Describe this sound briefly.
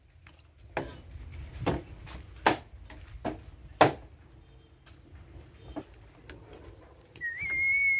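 Large knife chopping dried fish on a round wooden chopping block.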